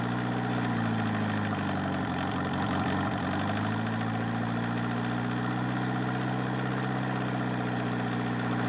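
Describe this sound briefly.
1.6-litre VW diesel engine swapped into a 1988 Suzuki Samurai, running shortly after a cold start. Its speed swells up and falls back several times.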